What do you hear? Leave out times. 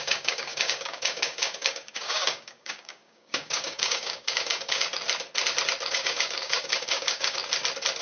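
1958 Smith-Corona Sterling manual portable typewriter being typed on at a brisk pace, its keys and typebars clacking rapidly.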